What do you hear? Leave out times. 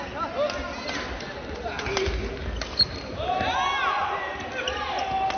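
Badminton rallies on an indoor wooden court: sharp racket strikes on the shuttlecock, thuds of footwork and short squeaks of court shoes on the floor, over a steady murmur of voices in a large hall.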